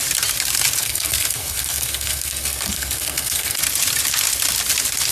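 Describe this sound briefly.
Wood fire burning in a steel fire ring, crackling with frequent, irregular sharp pops and snaps.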